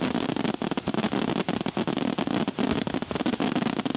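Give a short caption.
Daytime aerial fireworks barrage.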